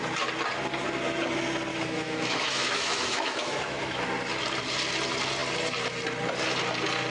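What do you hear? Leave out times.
Small excavator's diesel engine running steadily, its tone shifting with the hydraulic load. The bucket scrapes and spreads crushed stone, with gravel crunching and scattered clicks of stones.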